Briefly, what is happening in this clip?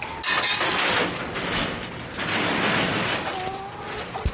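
Leaves and plant stalks rustling and scraping against the phone as it pushes through dense garden foliage.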